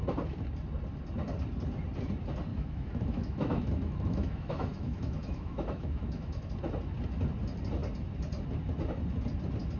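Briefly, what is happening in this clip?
Local electric train running at speed, heard from inside the front car: a steady rumble of wheels on rail.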